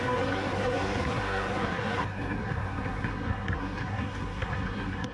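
Tractor engine running steadily under load while pulling a drain tile plow through the soil, with a steady tone in it that drops in level about halfway through.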